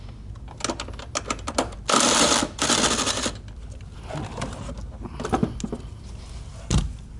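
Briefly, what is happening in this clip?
Cordless 18V impact driver running in short rattling bursts, backing out the 10 mm bolts of a car battery's hold-down and terminals.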